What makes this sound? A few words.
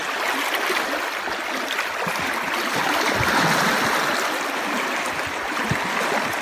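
river rapids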